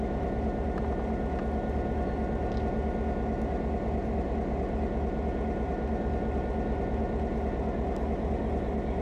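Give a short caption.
Train's engine running steadily at a standstill, a continuous low drone with a faint steady whine above it.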